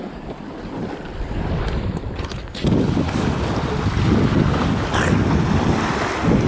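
Wind buffeting the microphone over small waves washing onto a rocky saltwater shore. It gets louder and heavier about three seconds in.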